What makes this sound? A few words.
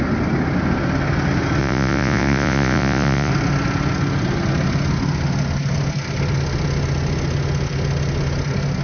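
excavator engine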